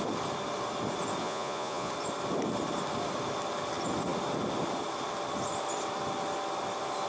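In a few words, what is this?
soil rustling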